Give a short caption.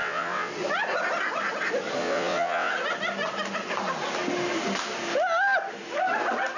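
Several men talking, shouting and laughing together over the steady hum of a running shop vacuum.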